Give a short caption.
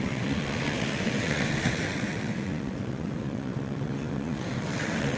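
Ocean surf breaking and washing up a sandy beach: a continuous rushing roar.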